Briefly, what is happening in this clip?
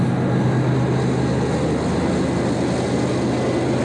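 Freight train running past.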